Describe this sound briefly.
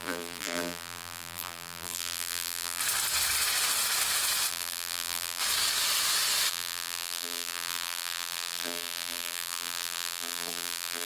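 Raw buffalo meat chunks frying in hot oil in a kadai.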